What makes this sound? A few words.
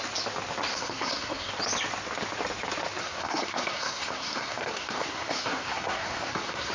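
leaf picking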